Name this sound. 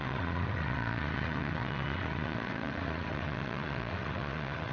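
vehicle engine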